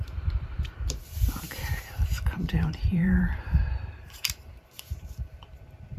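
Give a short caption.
Colored pencil shading on paper.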